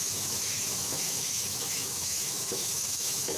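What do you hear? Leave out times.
Food sizzling in hot oil in a wok while it is stir-fried, with a spatula scraping and knocking against the pan now and then.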